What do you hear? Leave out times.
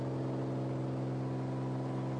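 Cirrus single-engine light aircraft's piston engine and propeller running steadily, heard inside the cockpit as a loud, even drone.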